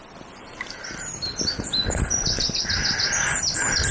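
A songbird singing: quick runs of short, high chirping notes starting about half a second in and carrying on to the end.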